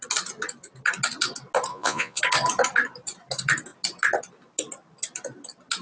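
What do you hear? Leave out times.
Typing on a computer keyboard.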